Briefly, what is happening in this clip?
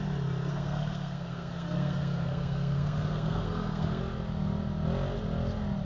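Polaris RZR side-by-side's engine revving and running under load as it crawls up a rock ledge.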